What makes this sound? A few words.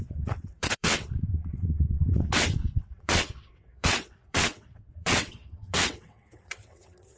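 carbine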